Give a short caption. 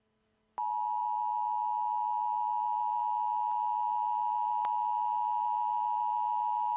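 Emergency Alert System attention signal.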